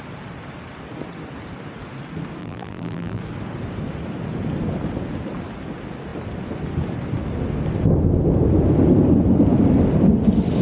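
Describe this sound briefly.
Summer rain falling steadily.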